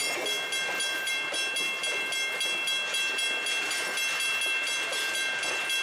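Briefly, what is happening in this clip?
Passenger coaches rolling past on the rails, their wheels clicking over the track, with a steady high-pitched ring held throughout.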